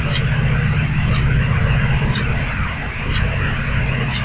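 Clock ticking, one sharp tick about every second, over a steady low hum.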